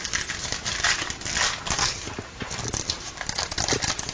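Foil trading-card pack wrapper being torn open and crinkled by hand: faint, irregular crackling and rustling, loudest about a second in.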